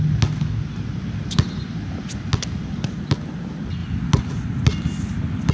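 Jordan Hyper Grip 4P basketball bouncing on a court: about seven sharp, separate bounces, roughly one a second and irregularly spaced. A brief low rumble opens it.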